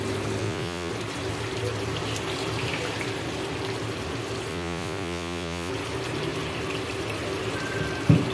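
Stuffed-eggplant masala gravy simmering in a pan: a steady soft bubbling hiss over a constant hum, with a light knock of the spatula against the pan about eight seconds in.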